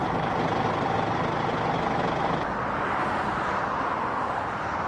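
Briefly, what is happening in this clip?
Steady motorway traffic noise with a vehicle engine running.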